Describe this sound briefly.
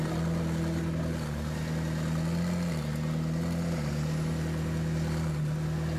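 McLaren P1 GTR's twin-turbo V8 idling.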